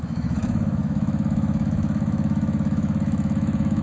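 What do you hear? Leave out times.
The Briggs & Stratton petrol engine of a portable swing-blade sawmill runs steadily as the blade saws along a Douglas fir log.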